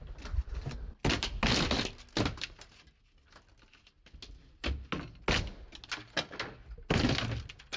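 Brad-nailed cedar ceiling planks being torn down inside a van: wood cracking and crashing down in several bursts with short pauses between. The ceiling gives way easily because it was held only by brad nails, not screws.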